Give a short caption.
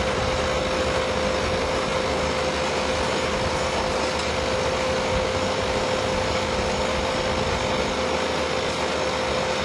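SOOSAN STD11 hydraulic crawler drill.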